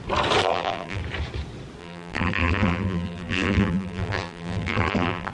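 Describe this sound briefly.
Plastic film crinkling over a pulp tray of eggs as it is handled and pulled away, with hard eggshells clicking against plastic as eggs are set one by one into a clear plastic egg holder. The sounds come in clusters of short crackles and clicks.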